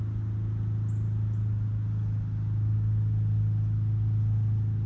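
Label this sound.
engine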